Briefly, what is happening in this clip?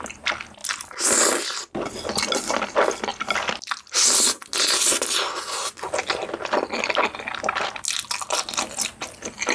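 Crunchy chewing of a fried onion ring, a dense run of rapid crisp crunches.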